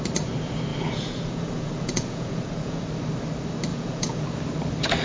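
Scattered light clicks from computer controls in use, some in quick pairs and a short run near the end, over a steady low hum.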